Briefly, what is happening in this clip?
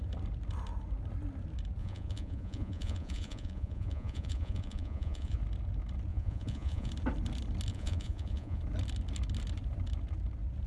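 Car driving over a rough gravel road, heard from inside the cabin: a steady low rumble of engine and tyres, with frequent short clicks and knocks.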